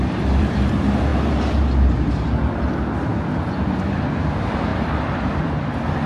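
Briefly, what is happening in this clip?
Road traffic on a wet street.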